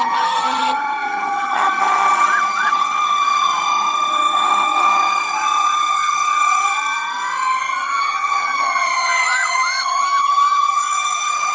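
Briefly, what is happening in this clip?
Sirens from several passing fire trucks sounding at once, overlapping slow wails that rise and fall.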